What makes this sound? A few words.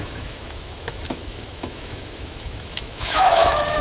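beagle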